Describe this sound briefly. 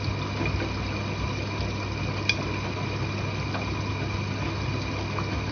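Siemens iQ 300 front-loading washing machine on a rinse cycle: the drum motor runs with a steady hum and whine while water sloshes through the tumbling laundry.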